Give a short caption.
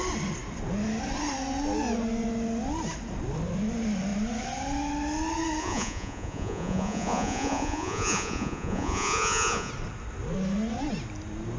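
Brushless motors of a 5-inch FPV freestyle quadcopter (T-Motor Velox 2207 1950kv) whining.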